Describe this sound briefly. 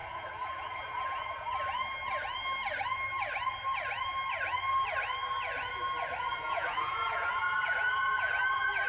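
Several emergency-vehicle sirens from police cars and a fire truck sound together.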